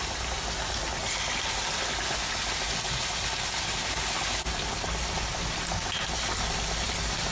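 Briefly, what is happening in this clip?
Batter-coated green chillies (mirchi bajji) deep-frying in hot oil in a steel kadai: a steady sizzle with a couple of sharp clicks.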